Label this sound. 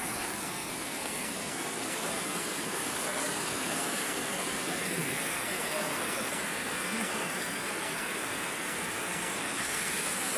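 floodwater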